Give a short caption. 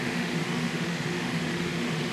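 A steady low mechanical hum over a faint hiss, the even background of a running appliance in a small room.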